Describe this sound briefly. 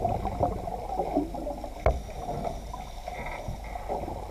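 Muffled underwater water noise heard through a camera housing in a submerged cage: a steady, fluctuating wash of moving water and gurgling.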